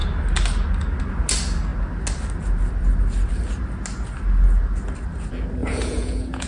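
Scattered light clicks and taps of a scooter's metal throttle body and intake manifold being handled and wiped by hand during cleaning, over a low steady hum.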